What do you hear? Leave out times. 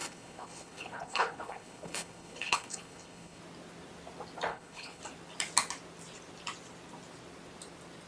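Kitten eating from a food bowl: faint, irregular chewing clicks and smacks.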